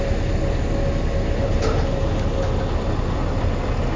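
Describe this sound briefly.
A steady low engine rumble.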